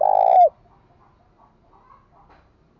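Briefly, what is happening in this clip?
Spotted dove cooing one phrase.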